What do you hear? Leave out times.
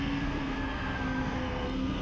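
Yamaha FZ6's inline-four engine running hard at high, steady revs under heavy wind noise, heard from on board at speed.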